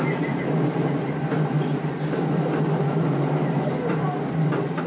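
Inside the leading car of a Tobu 10030 series electric commuter train running between stations: a steady low hum and rumble of wheels on rail, with a few sharp clicks. This car is known for wind whistle and the knock of flat spots on its wheels.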